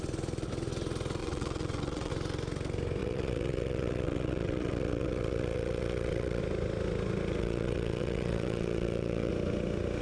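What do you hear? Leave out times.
Realtree RT200 mini bike's 196cc single-cylinder four-stroke engine running hard on a custom exhaust with its governor spring zip-tied.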